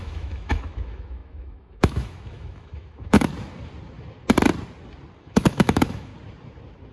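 Aerial firework shells bursting overhead in a display. A loud bang comes right at the start, then single bursts at intervals of about a second, a double bang, and a rapid string of four or five bangs about five and a half seconds in. Low rumbling echo carries between the bursts and dies away near the end.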